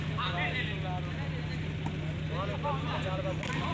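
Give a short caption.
Volleyball being played: players and spectators calling out, sharp slaps of hands striking the ball, and a few short high whistle blasts, over a steady low hum.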